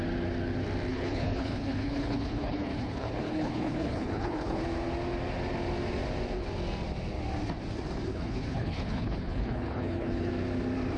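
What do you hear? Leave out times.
Super stock race car's V8 engine running hard in a heat race.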